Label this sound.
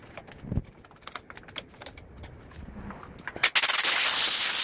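air blow gun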